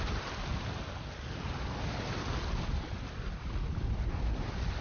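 Wind rumbling and buffeting on the microphone over a steady wash of sea water along a sailing yacht's hull.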